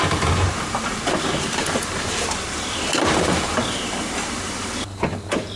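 Car door being unlatched and pushed open from inside, with sharp clicks near the end, after a single loud thump about halfway through.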